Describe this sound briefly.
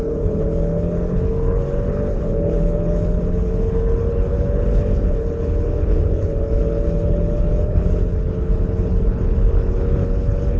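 Alfa Romeo Stelvio's 2.0-litre turbocharged four-cylinder engine under full acceleration, heard inside the cabin. The revs climb and fall back at each upshift of the eight-speed automatic, the shifts coming further apart as speed builds. It settles into a long, slowly rising pull at high speed, with wind and tyre noise growing underneath.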